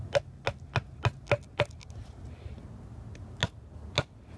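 A wooden baton stick strikes the spine of a Mora Bushcraft Black knife, driving the blade through a small animal's pelvic bone. There are six sharp knocks about three a second, a pause, then three more near the end.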